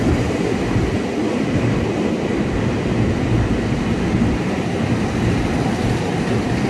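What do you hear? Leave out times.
KRL commuter electric multiple unit rolling slowly past along the station platform: a steady rumble of wheels on the rails and running gear, with a faint high whine over it.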